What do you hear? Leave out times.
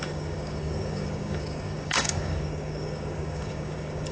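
Mechanical clicks from a Sony TC-K88 cassette deck as it is handled by hand.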